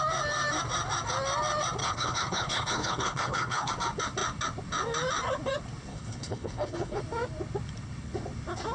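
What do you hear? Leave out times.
Backyard chickens clucking in two long bouts of rapid, pulsing calls.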